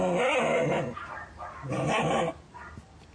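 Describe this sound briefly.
A dog shut in a plastic pet carrier, barking and growling: a few short yips.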